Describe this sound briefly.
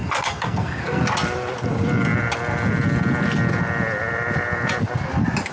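A toddler's long, wavering vocal sounds.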